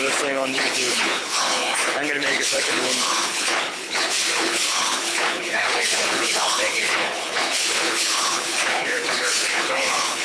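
600 hp Snow natural-gas compressor engine running, a loud, steady clatter of repeated mechanical knocks over a hiss.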